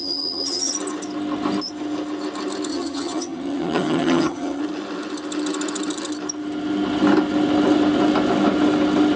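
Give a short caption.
Electric drill running with a small twist bit, drilling out a broken-off brass screw stuck in a kWh meter's brass terminal. A steady motor hum runs throughout.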